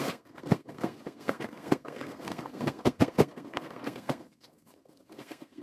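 Plastic tarpaulin rustling and crackling as it is dragged over dirt and folded up, with sharp crinkling snaps; the rustling stops about four and a half seconds in.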